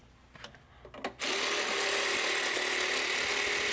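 Handheld power tool running steadily for about two and a half seconds, starting about one and a half seconds in and cutting off sharply near the end, undoing a fastener on the truck engine's EGR pipe.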